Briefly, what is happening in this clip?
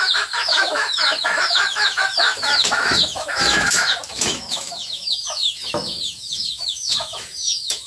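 Chickens.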